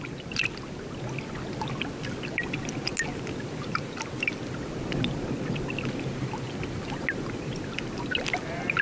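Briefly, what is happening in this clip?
Wind-blown grass stems picked up through contact microphones: a soft low rumble with scattered sharp ticks and crackles and a few brief squeaky chirps as the stems rub and knock.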